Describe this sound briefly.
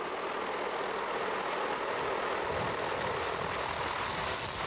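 Helicopter in flight.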